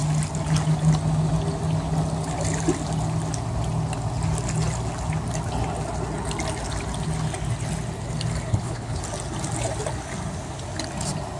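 Small waves lapping and trickling against the rocky lakeshore, over a low steady hum.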